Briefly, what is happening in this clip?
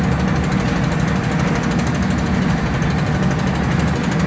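Inboard diesel engine of a wooden fishing boat running steadily under way, a fast, even throb, over a wide hiss of wind and water.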